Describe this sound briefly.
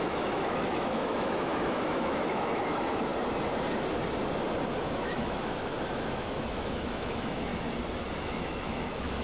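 Intermodal freight train's wagons, loaded with lorry trailers, rolling past at speed with a loud, steady rumble and clatter of wheels on rail.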